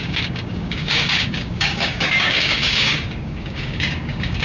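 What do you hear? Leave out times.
Thin steel plates and wire rods of a folding camp stove clinking, rattling and scraping as they are handled and slotted together. There is a sharp click early.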